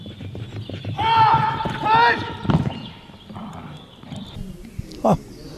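A quick patter of a dog's paws running over the ground, then two drawn-out, high-pitched calls to the dog, each rising and falling in pitch.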